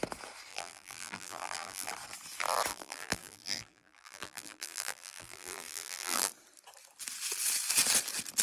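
Small cardboard box being pulled open, then tissue paper crinkling and tearing as it is unwrapped from around a bath fizzer. The crinkling grows louder near the end.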